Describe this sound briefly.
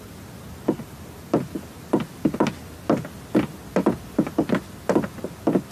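Footsteps on a hard floor.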